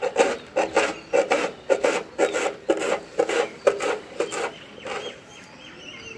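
Kitchen knife chopping green chillies on a round chopping board: quick, steady strokes, about three a second, that stop about four and a half seconds in.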